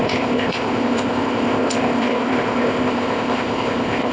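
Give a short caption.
Drill press motor running, its bit working a small brass plate held in a vise.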